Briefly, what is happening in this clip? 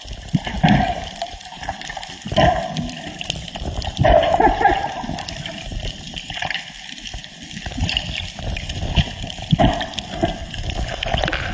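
Water gurgling and sloshing against a camera housing underwater, with irregular knocks as the diver moves.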